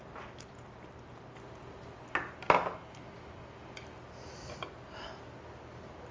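Metal chopsticks clicking against a small dish while picking up stir-fried chicken and a slice of pickled radish, with two sharper clatters about two and a half seconds in and a few lighter ticks later.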